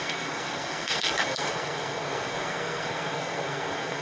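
Low, steady hum of small PC fans and a bilge pump circulating water through a car-radiator heater, with a quick cluster of clicks about a second in, typical of air bubbles in the water loop.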